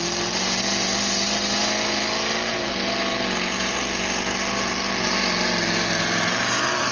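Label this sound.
tractor engine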